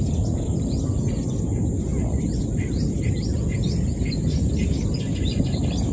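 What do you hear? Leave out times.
Many small, short bird chirps over a steady low background noise.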